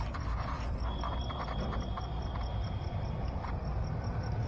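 Crickets chirping in a rapid, even pulse over a low steady rumble, with a few faint clicks.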